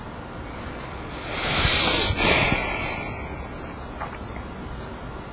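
A deep breath: a hissing rush of air lasting about two seconds, in two parts with a short break in the middle, followed a little later by a faint click.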